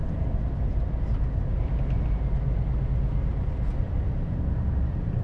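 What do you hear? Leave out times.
Volvo semi-truck cruising on the motorway, heard from inside the cab: a steady low engine drone under tyre and road noise, with a few faint rattles.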